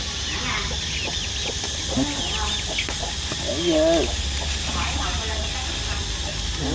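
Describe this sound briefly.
Chickens clucking now and then, over a steady high hum, with a couple of sharp clicks.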